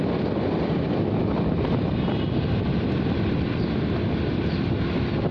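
Steady rushing wind on the microphone of a moving vehicle, with the vehicle's running and road noise underneath. A couple of sharp knocks come right at the end.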